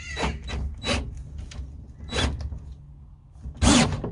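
Cordless drill with a socket bit running a nut onto a threaded gate-hinge bolt in about four short trigger bursts, the last one near the end the loudest.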